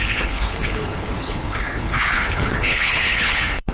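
Crows cawing, about five harsh calls in a row over a low steady outdoor background; the audio drops out for an instant near the end.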